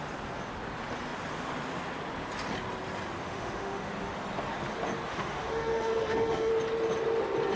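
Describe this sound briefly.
Heritage tram running on its rails with a steady rumble.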